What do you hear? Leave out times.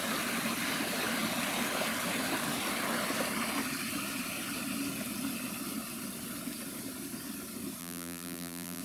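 Rushing water of a waterfall running over rock into a pool, a steady noise.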